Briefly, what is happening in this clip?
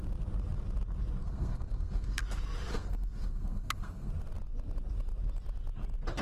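Dashcam recording of a vehicle driving: a steady low rumble of engine and road noise inside the cab.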